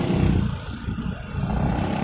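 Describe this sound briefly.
An engine running.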